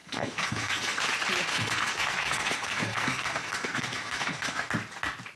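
Audience applauding, thinning out to a few last separate claps near the end.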